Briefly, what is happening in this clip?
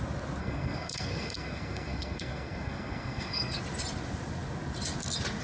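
Small metal parts clicking and clinking as they are fitted by hand into the clutch assembly of an Elebia e5 unit.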